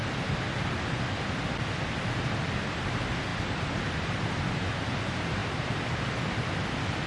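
Steady, even outdoor rushing noise with no distinct events.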